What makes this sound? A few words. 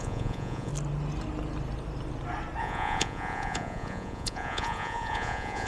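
rooster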